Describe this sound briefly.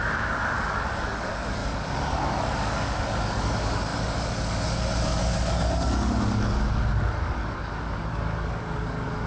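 Road traffic noise with a steady low rumble.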